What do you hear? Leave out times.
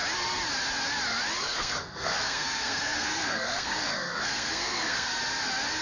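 GEPRC Cinelog35 cinewhoop drone's brushless motors and ducted propellers whining, pitch rising and falling with the throttle.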